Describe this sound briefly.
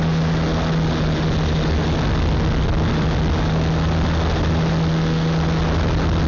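Lazair ultralight's twin engines running steadily at cruise in flight, one even engine note throughout.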